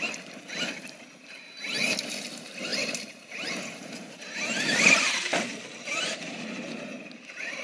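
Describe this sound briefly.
Traxxas X-Maxx electric RC monster truck driving on gravel: its brushless motor and drivetrain whine rising and falling with the throttle over the noise of its tyres on the gravel.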